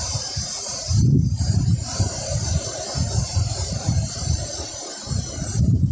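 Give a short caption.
Steady high hiss.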